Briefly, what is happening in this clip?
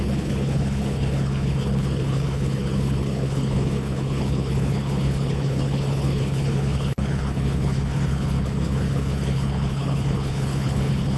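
A Stampe SV.4 biplane's Renault four-cylinder inline engine and propeller running steadily in flight. It is heard from the open cockpit, with wind rush over it.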